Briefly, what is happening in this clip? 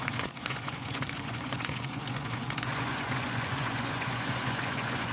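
Bok choy and shrimp sizzling steadily as they stir-fry in a hot pan.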